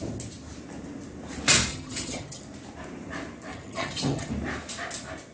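A pet dog making short, irregular sounds close to the microphone, with one sharper, louder noise about one and a half seconds in.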